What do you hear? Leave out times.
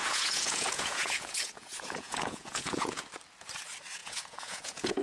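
A camouflage ground sheet rustling loudly as it is pulled up off the forest floor and gathered.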